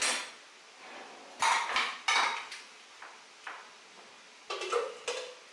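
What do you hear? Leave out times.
A metal spoon scraping and clinking against a glass baking dish and a plastic jug while scooping out baked tomatoes: a string of separate short clinks and scrapes.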